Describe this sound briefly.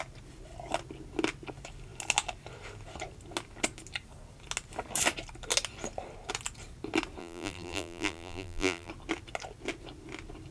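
Bites into a ruby-chocolate-coated ice cream bar.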